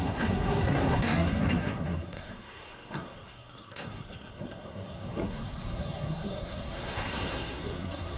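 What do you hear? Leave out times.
The doors of a 1979 General Elevator sliding shut.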